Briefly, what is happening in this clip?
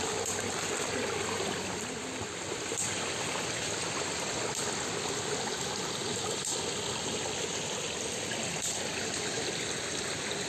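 Running water trickling steadily.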